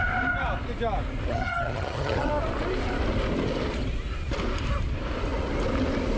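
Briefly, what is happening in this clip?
Mountain bike descending a dirt trail, with steady wind and tyre rumble.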